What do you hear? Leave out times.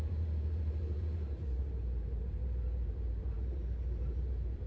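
Underfloor diesel engines of an Alstom Coradia LINT 41 (DB class 648) railcar running with the train at a standstill.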